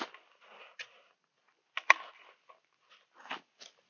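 Footsteps crunching on gravelly dirt, then scuffs, knocks and cloth rustle as a sandbag and rifle are set on a metal post barricade and a person kneels behind it. The sharpest knock comes about two seconds in.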